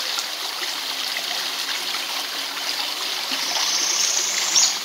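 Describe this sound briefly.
Rain-swollen creek rushing over its bed, a steady even rush of flowing water.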